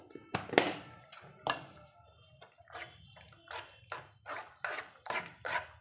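Metal spoon stirring a thick, wet lentil and amaranth-leaf stew in a metal pan. It knocks and scrapes against the pan in short repeated strokes, about three a second, with a wet squelch.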